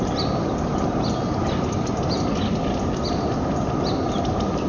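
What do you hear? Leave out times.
Small birds chirping in a forest.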